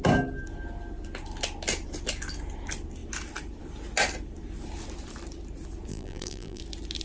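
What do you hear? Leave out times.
A handful of sharp knocks and clicks of kitchen utensils against bowls at irregular intervals.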